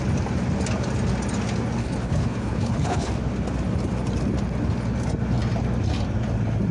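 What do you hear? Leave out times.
A vehicle's engine running at a steady low hum while it drives over rough ground.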